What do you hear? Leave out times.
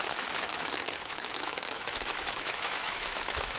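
Hard rain falling on a tarp overhead, a dense, steady patter of drops.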